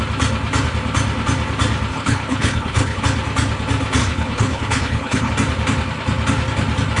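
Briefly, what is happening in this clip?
Snowdog Compact's 7-horsepower air-cooled small engine, freshly started, running steadily with a fast, even firing beat.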